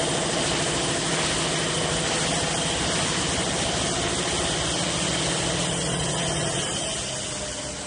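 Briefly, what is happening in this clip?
Automatic tube-feeding flow-wrap packing machine running.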